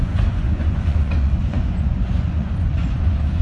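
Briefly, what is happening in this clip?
Empty covered hopper cars of a grain train rolling past: a steady low rumble with frequent clicks and clatter from the wheels.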